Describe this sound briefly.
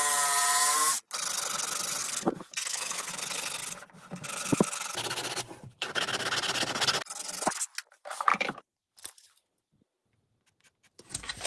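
A run of short, abruptly cut clips of electric power tools running, opening with a cordless jigsaw's motor whining at a steady pitch.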